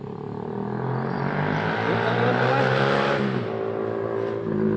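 A motor vehicle's engine passing close by. It grows louder to a peak about two and a half seconds in, then drops in pitch as it moves away, and a steadier engine hum carries on afterwards.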